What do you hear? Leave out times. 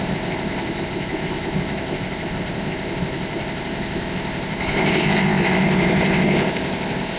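Air compressor feeding an airbrush, running with a steady hum.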